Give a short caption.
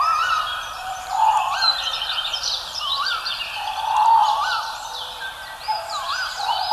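Many birds calling at once: overlapping chirps, whistles, trills and warbled calls.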